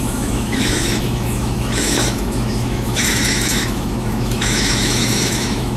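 Water bubbling in a small glass dab rig as it is drawn through, in a series of short pulls, each a brief burst of hiss and bubbling.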